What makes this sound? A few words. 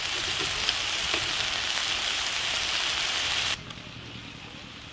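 frying food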